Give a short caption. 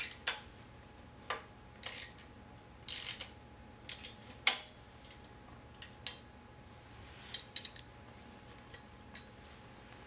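Irregular sharp metallic clicks and clinks as a wheelchair wheel-lock brake clamp is handled and adjusted on the frame tube.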